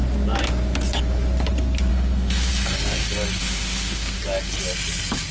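Torch flame heating a steel truck axle: a steady low roar throughout, with a loud hissing sizzle for about two seconds midway.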